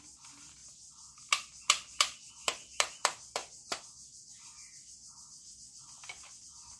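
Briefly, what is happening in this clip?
Plastic toy guns being handled: irregular sharp plastic clicks and clacks, in quick runs at times, over a steady high hiss.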